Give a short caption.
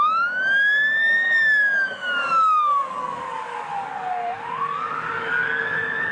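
Emergency vehicle sirens, heard in turn: a siren winding down.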